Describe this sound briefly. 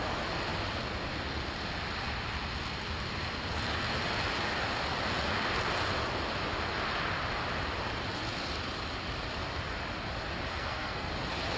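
RS-25 liquid-hydrogen/liquid-oxygen rocket engine firing in a long-duration hot-fire test: a continuous loud rushing noise, steady.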